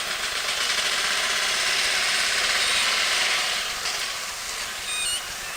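Outdoor ambience: a steady hiss that swells around the middle and eases off after about four seconds, with a few faint high chirps about five seconds in.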